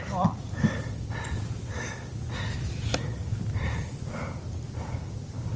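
A sharp snap right at the start as a disc golf driver is ripped from the hand on a full drive, then a steady low rumble with faint murmured voices and a second small click about two and a half seconds in.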